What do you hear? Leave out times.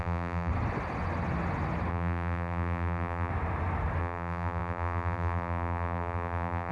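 Steady outdoor background noise: an uneven low rumble under an even hiss, with no distinct sounds standing out.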